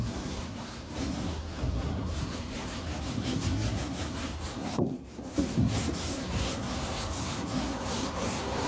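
Rag soaked in acetone scrubbed back and forth over the bare fibreglass inside a boat's transom: a steady run of quick rubbing strokes, with a short pause about five seconds in. This is the surface being degreased and de-dusted before fibreglass matting goes on.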